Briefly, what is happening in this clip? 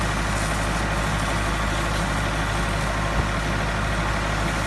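Steady engine drone of the high-pressure washing pump set running without change, with a constant hiss over it.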